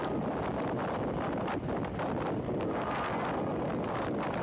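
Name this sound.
train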